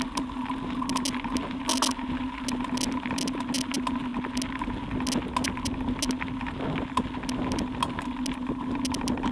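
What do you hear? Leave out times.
Mountain bike riding over a rough gravel road, heard through a bike-mounted action camera: constant rattling and clattering from the bike and the camera mount, with many sharp knocks from stones and bumps over a steady drone and rumble of tyres on gravel.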